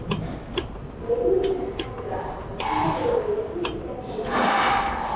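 Footsteps clicking on a hard floor at an uneven walking pace, with faint voices in the background and a brief rush of hissing noise about four and a half seconds in.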